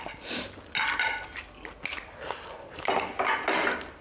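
Metal fork and spoon clinking and scraping against ceramic plates and a small bowl, with several sharp clinks.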